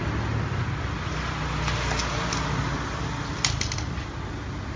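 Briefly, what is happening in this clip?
A few light clicks and taps of plastic sprayer parts being fitted onto the spray lance, over a steady low background rumble.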